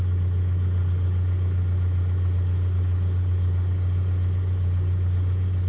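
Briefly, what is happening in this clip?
A vehicle's engine idling steadily as it warms up after a cold start.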